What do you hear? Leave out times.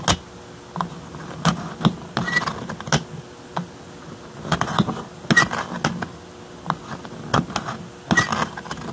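A 1950s Dexter hand-held stitcher worked stitch by stitch.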